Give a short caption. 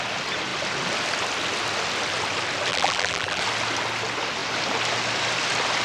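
Small waves lapping at a lake shore.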